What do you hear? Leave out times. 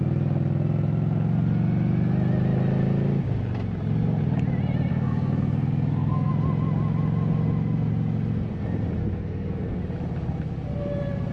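Harley-Davidson V-twin motorcycle engine running under way on a mountain road.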